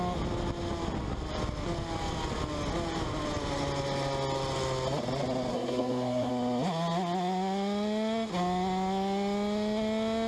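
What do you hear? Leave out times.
TM 125cc two-stroke shifter kart engine at racing speed, heard onboard.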